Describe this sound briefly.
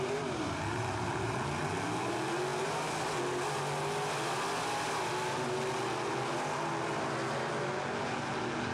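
Two vintage gasser drag cars, a tri-five Chevrolet and a Chevy II Nova, holding at the line with engines running steadily.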